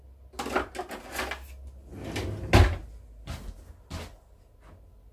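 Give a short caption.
Kitchen drawers and cupboards opened and shut while a spatula is fetched: a run of knocks and clatters.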